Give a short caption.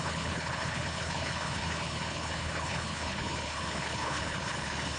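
Cummins ISC 8.3-litre inline-six turbo diesel of a 1997 Ford LT8000 dump truck idling steadily.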